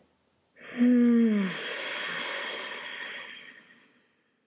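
A woman's audible breathing: the soft end of a deep in-breath, then about a second in a loud voiced sigh falling in pitch that trails into a long breathy out-breath, fading out over about three seconds.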